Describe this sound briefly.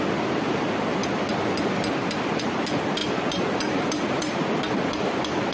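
Hammering on the wooden pole frame.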